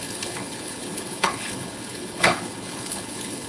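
Egg-and-apple pancake batter sizzling steadily in a frying pan while a metal spatula works under the pancakes to flip them, with two sharp clicks of the spatula against the pan about a second apart, the second louder.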